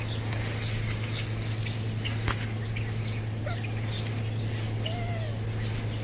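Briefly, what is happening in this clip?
Boston terrier puppies giving a few short, high whimpers and squeaks.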